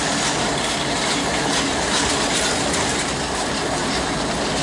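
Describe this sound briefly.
Canadian Pacific diesel freight locomotives rolling past at close range: a loud, steady engine rumble with a held hum and the clatter of wheels on rail.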